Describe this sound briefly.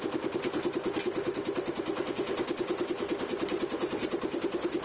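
Diesel engine of a Mercedes-Benz refuse truck idling, with a steady rapid pulse and a few faint clicks.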